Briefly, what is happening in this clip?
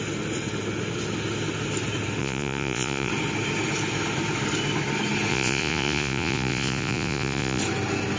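Diesel locomotive hauling a freight train of cargo wagons passing close by.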